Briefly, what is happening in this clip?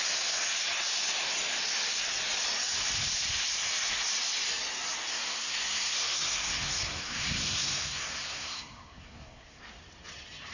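Steam hissing loudly and steadily from Bulleid Battle of Britain class Light Pacific 34067 Tangmere.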